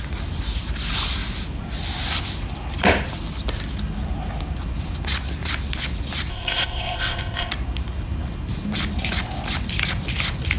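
Playing cards being dealt one at a time onto a felt table: a run of quick flicks and light slaps as each card leaves the deck and lands, with one sharp click about two and a half seconds in.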